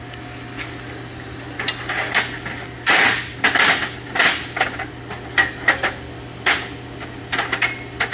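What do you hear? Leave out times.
Aluminium exhaust pipe pieces and tools being handled on a steel welding table.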